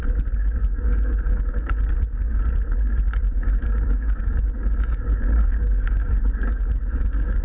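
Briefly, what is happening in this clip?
Loud, steady low rumble of wind buffeting and road vibration on a mountain bike's action-camera microphone as the bike climbs a gravel road.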